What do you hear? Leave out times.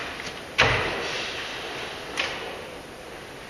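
A 120 kg man landing a box jump on a stack of wooden pallets.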